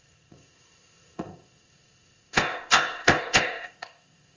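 A mallet striking a bench chisel to chop waste out of a hinge mortise in the edge of a wooden chest. There is a light tap about one and a half seconds in, then four sharp blows in quick succession and a lighter fifth.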